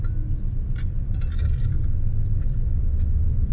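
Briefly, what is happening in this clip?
Car engine idling, heard inside the cabin as a steady low rumble, with scattered small clicks and clinks of a metal fork against a ceramic plate while eating.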